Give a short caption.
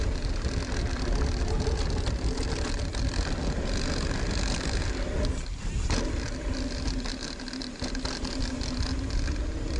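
Ibis Ripmo mountain bike riding a dirt trail: a steady rush of wind and tyre noise with the bike rattling over the ground.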